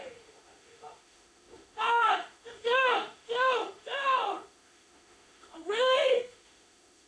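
A man's voice letting out a string of short, high yells that rise and fall, four in quick succession about one and a half seconds in and one more near the end.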